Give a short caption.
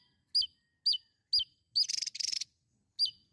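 Javan tesia singing.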